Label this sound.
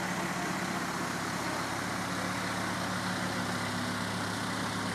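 fire truck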